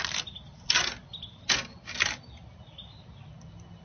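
Blue masking tape being peeled off a freshly spray-painted van grille, in several short rips during the first two and a half seconds.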